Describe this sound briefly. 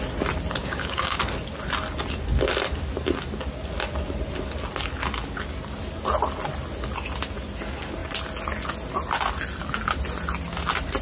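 A person chewing crispy fried chicken pakoda, with faint chewing between irregular sharp crunches and mouth clicks.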